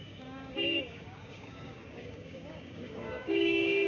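Vehicle horns in street traffic: a short toot about a second in, then a long, steady, louder blast near the end.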